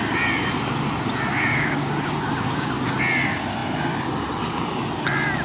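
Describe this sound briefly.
Crows cawing again and again, short calls repeating through the whole stretch over a steady background hiss.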